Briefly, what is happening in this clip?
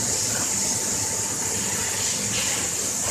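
Steady machinery noise in a commutator moulding shop, with long bursts of compressed-air hiss at the press.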